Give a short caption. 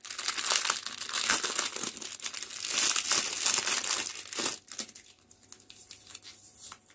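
Plastic packaging bags and paper packets crinkling and rustling as they are handled.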